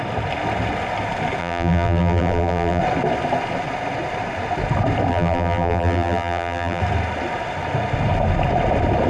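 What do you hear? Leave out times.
Muffled underwater water noise picked up by a submerged camera.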